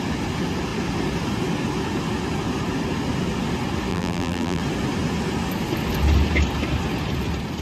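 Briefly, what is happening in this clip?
Roar of heavy surf breaking on the beach.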